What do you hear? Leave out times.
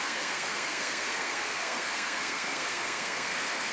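Hailstorm: hailstones pelting down steadily on the lawn and the roof overhead, a loud, even roar that does not let up.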